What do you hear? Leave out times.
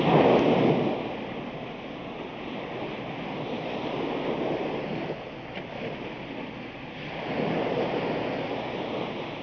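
Ocean surf.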